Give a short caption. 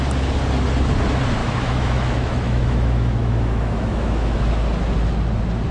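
Skeeter bass boat running fast across a lake: a steady outboard motor drone under rushing water from the wake, with wind on the microphone.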